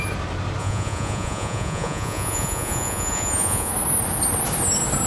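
Detroit Diesel Series 60 diesel engine of an MCI D4000 coach running at a steady low hum, heard from inside the bus, with faint high-pitched hissing around the middle.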